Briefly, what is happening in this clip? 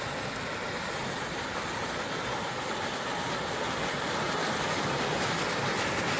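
Cars driving slowly through deep floodwater on a road, tyres pushing and splashing through the water with a steady rushing sound and engines running.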